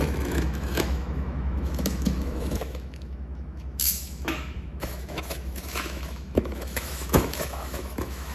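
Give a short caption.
Cardboard boxes of a drip coffee set being handled and unpacked by hand: rustling and scraping of cardboard with scattered sharp clicks and taps over a low steady hum.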